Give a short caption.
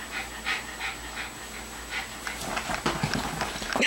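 Excited chihuahua panting in short, soft breaths while being played with.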